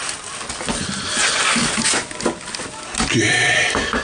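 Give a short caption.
Hand tools clicking, knocking and scraping against the metal parts of a partly dismantled Hilti TE706 demolition hammer as a cap on its housing is undone. The clicks are irregular.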